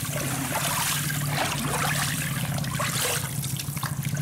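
Water sloshing and splashing in many small irregular splashes as hands knead mashed palm fruit in a water-filled wooden trough, the stage of working the oil out of the pulp. A steady low hum runs underneath.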